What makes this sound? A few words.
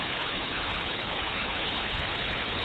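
tank gun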